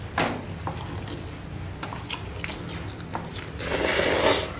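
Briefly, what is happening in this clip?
A person slurping up instant fried noodles.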